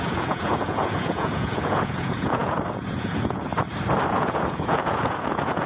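Wind buffeting the microphone of a camera riding along a paved road, over the low, uneven road rumble of the vehicle carrying it.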